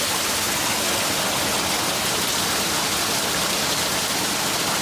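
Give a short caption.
Small mountain creek rushing and splashing over rocks, a steady wash of water.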